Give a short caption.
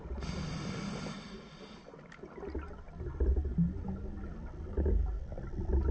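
Scuba diver breathing through a regulator underwater.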